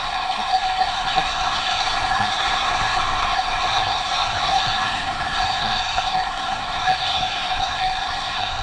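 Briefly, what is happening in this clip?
Yamaha Byson motorcycle's single-cylinder engine running steadily while riding, heard from the bike with wind rumble on the microphone.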